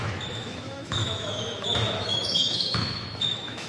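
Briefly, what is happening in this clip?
A basketball bouncing on a hardwood gym floor, with sneakers squeaking in short high chirps and players' indistinct calls ringing in the large hall.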